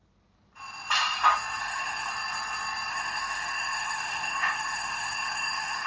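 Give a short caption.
Loudspeaker of a DCC sound decoder in a Bachmann OO-gauge Class 70 model locomotive playing its diesel engine sound.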